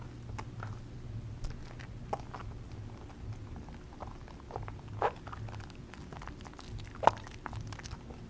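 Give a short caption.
Bar soap being rubbed by hand in a tray of thick soap foam: faint wet squishing and crackling of bubbles.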